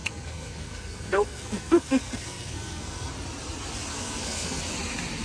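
A car passing on a wet street, its tyre hiss swelling over the second half, over a steady low city rumble. A single sharp click near the start.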